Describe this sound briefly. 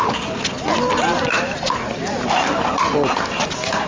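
Pickleball rallies.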